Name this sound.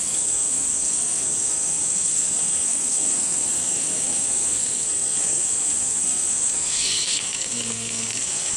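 insects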